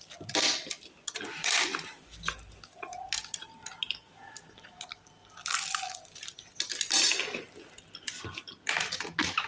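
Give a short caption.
A person biting into and chewing a flaky pastry, in irregular bursts of chewing with short pauses between.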